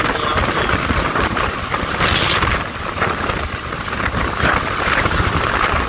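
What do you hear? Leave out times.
Wind buffeting the microphone of an electric motorcycle in motion, a steady rumbling rush with road noise under it and no engine sound.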